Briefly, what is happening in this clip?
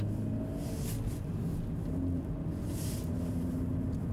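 Car driving along a road, heard from inside the cabin: the engine hums steadily along with road and tyre noise.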